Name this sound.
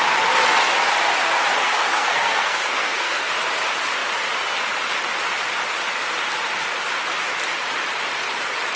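audience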